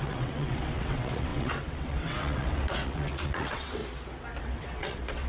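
Metal scraper scraping and tapping on a plastic cutting board as fish paste is spread and scooped up, with scattered sharp clicks and a scraping hiss. A steady low hum runs underneath.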